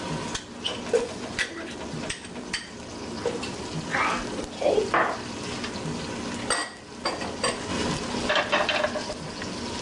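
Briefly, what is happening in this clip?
Butter, minced garlic and coconut oil sizzling in a stainless steel pot, with a spoon clicking against the glass dishes and the pot as the ingredients go in and are stirred.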